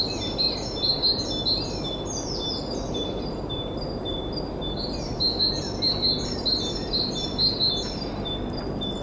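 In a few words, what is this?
songbird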